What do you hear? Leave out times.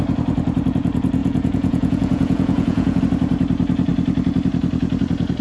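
Kawasaki Ninja 400's parallel-twin engine idling steadily through an aftermarket exhaust muffler.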